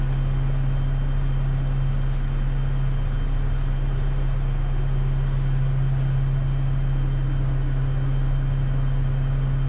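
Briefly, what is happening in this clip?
Dennis Dart single-deck bus engine heard from on board, running at a steady note with a faint high whine.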